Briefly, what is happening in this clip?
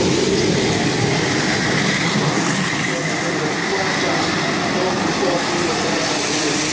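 Racing carts rolling down a wet street, their wheels making a steady rumble and hiss on the asphalt, mixed with indistinct voices.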